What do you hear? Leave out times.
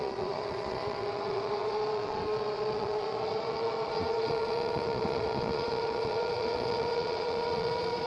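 Onboard sound of a Kawasaki ZX-6R's inline-four running at high revs: the pitch climbs slowly through a long pull.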